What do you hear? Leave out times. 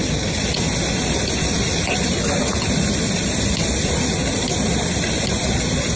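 Knife slicing roasted red peppers and zucchini on a cutting board.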